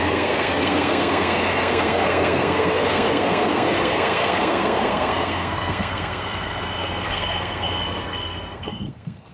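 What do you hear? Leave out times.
Diesel-hauled heritage passenger train passing close, led by a Victorian Railways C class diesel-electric locomotive.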